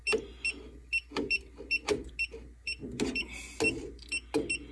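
Klein Tools ET310 circuit breaker finder receiver beeping in short, high, evenly repeated pips, several a second, as it is run down the row of breakers during its learning scan. Sharp knocks and rubbing come from the tool's tip passing against the breaker handles.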